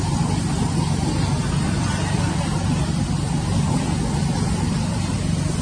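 A steady low mechanical hum with a hiss over it, like a motor running nearby. It holds an even level throughout.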